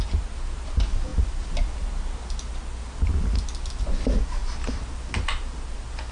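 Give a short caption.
Typing on a computer keyboard mixed with mouse clicks, as irregular short key presses and clicks coming in a few bursts.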